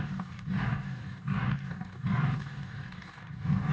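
Mercedes-AMG GT's twin-turbo V8 revved while standing still: five short throttle blips over a steady idle, four coming about a second apart and the last after a longer pause.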